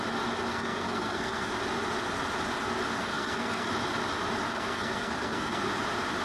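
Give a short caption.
CCM 644 R30 supermoto's 644 cc Suzuki single-cylinder engine running at a steady cruise, its pitch drifting a little with speed, under heavy wind rush on the helmet-mounted microphone.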